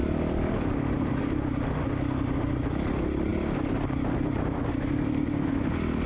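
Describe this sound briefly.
Dual-sport motorcycle engine heard from on board, running hard with its pitch rising and falling over and over as the throttle is worked on a dirt trail.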